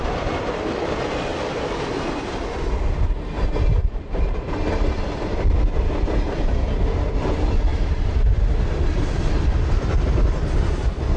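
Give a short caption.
Freight train of covered hopper cars and boxcars rolling past at close range: a steady rumble with the wheels clattering over the rail.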